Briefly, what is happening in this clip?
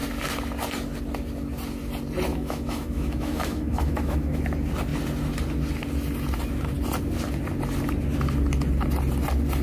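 Plastic protective coverall and rubber gloves rustling and crinkling as the gloves are pulled on and adjusted, with many scattered small clicks and swells of low rubbing noise, over a steady low hum.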